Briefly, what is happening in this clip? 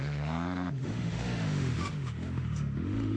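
Motocross bike engines revving up and down hard through the gears, in several short clips that cut abruptly one to the next.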